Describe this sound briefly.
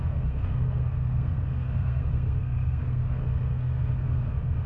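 Jet boat's engine running steadily at low cruising speed, a constant low drone with no change in pitch.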